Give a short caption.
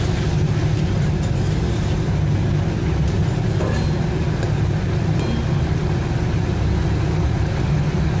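Spiced curry gravy coming to the boil in a kadai over a gas stove, under a steady low rumble.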